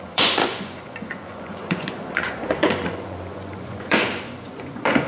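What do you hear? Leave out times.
Sharp taps and clicks of an iPhone display assembly and small parts being handled and set down on a workbench, about ten in all.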